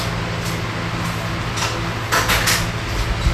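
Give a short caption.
Irregular light household knocks and clatters, about nine in all.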